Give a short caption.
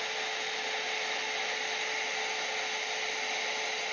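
Hair dryer blowing steadily with a fan whine.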